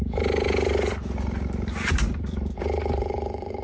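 A cheetah purring close to the microphone, a steady low pulsing that swells in two louder stretches with its breaths. There is a short sharp click about two seconds in.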